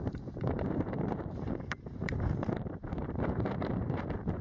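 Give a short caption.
Wind buffeting the microphone in a steady rumble, with spells of a fly reel's ratchet clicking as line is reeled in and given to a hooked sea trout.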